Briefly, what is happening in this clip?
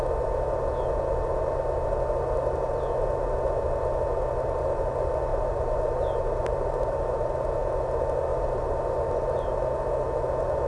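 Steady radio static: an even hiss with a constant tone through it, from the audio channel of a 1.3 GHz analog FPV video receiver. It does not change at all while the plane flies.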